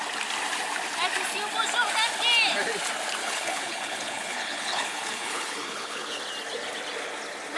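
Shallow, muddy lake water sloshing and trickling around someone wading through it, a steady watery wash with a few short splashes.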